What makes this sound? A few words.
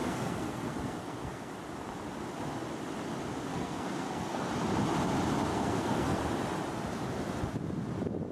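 ocean waves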